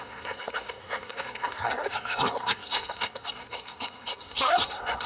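Dog scrabbling up a palm trunk, its claws scratching and catching on bark and dry fronds in a run of small clicks. About four and a half seconds in there is one short yelp that rises and falls.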